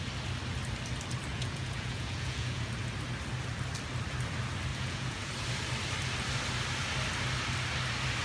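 Steady rain falling, with scattered ticks of close drops, growing louder and heavier about five and a half seconds in.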